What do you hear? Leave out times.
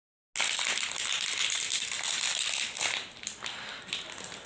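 Plastic snack wrapper with a silvery lining, a Choco-Pie pack, crinkling as it is torn and peeled open by hand.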